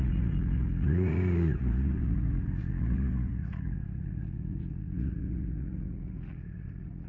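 Honda CBR Fireblade's inline-four engine running at a standstill, with one sharp throttle blip about a second in and several shorter blips after it. In the second half it grows gradually fainter as the bike pulls away.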